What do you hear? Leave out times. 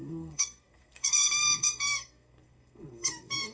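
A 13-week-old Chesapeake Bay Retriever puppy howling in high-pitched, wavering cries.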